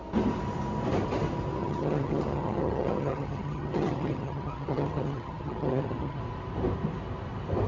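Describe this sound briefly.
Interior running noise of the Sunrise Express, a 285 series electric sleeper train: a steady rumble with repeated clacks from the wheels and a faint steady whine.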